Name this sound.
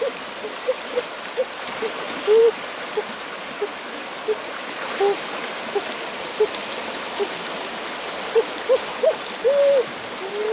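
river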